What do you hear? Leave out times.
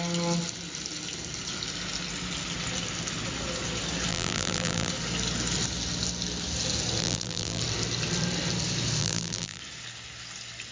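Marinated chicken pieces sizzling in hot oil in a nonstick wok as they are dropped in one by one.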